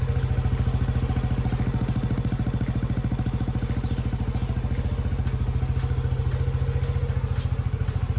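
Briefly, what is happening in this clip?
Yamaha NMAX V1 scooter's single-cylinder four-stroke engine running at a steady idle through a TSMP Silent Killer Stage 1 aftermarket muffler.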